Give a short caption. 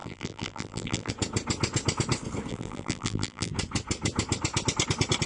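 Engine of a hydraulic tree-pulling machine running with a fast, even chugging beat as it grips a trunk and lifts the tree out by its roots.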